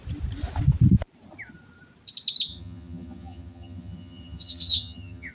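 Small birds calling faintly: two short bursts of rapid high chirps about two seconds apart, with thin downward-sliding whistles between them. Before that, a low rumble swells and cuts off abruptly about a second in.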